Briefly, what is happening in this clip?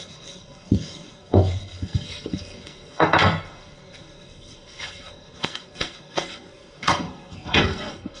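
A small rolling pin rolling tortilla dough thin on a kitchen countertop slab. Irregular sharp knocks come as the pin is set down and moved.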